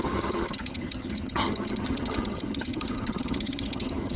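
Spinning reel clicking in short, irregular runs, with a quicker run near the end, while a carp foul-hooked by its upper fin pulls on thin braided line.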